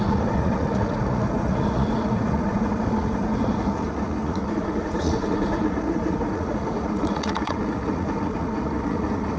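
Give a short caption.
Bass boat's outboard motor idling at low throttle, a steady drone.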